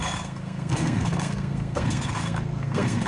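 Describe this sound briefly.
Chainsaw engine running at a steady pitch.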